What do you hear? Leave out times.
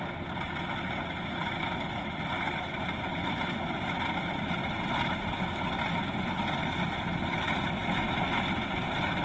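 Kubota DC-105X combine harvester running steadily, its diesel engine working.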